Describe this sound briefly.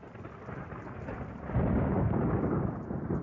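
Thunder from a lightning strike.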